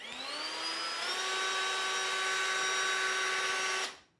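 Ridgid drill spinning a chimney-sweep brush head of plastic whips on a flexible rod. The motor whine rises in pitch over about the first second as it spins up, holds steady, then cuts off about four seconds in.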